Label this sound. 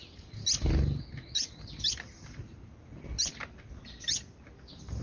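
songbird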